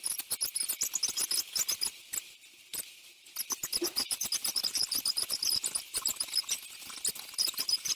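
Sounds of a person exercising on a carpeted floor, played sixteen times fast, so that they come out as a dense run of high squeaky chirps and clicks. There is a short lull about two and a half seconds in.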